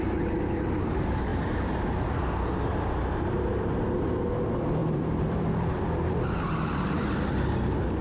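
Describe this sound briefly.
Racing go-kart engine running hard, its pitch rising and falling as the throttle comes on and off lap after lap, with tyres squealing at times through the corners.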